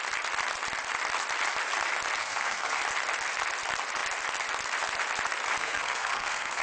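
Crowd applauding: many hands clapping at once at a steady level.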